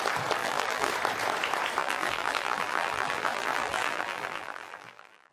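Audience applauding steadily, the clapping fading out about five seconds in.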